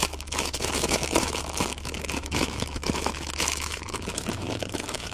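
Thin plastic packaging crinkling and rustling in irregular small crackles as a bagged part is handled and unwrapped.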